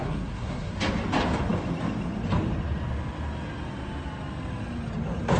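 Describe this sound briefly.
Natural-gas Autocar ACX front-loader garbage truck with a Heil Freedom body running, its engine pitch stepping up as the hydraulic forks lift a dumpster toward the cab. Several loud metal clanks and bangs.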